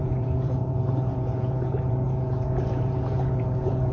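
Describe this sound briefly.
A distant motorboat engine droning at one steady pitch, with small waves lapping at the shore.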